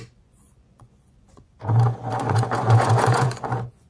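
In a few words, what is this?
sewing machine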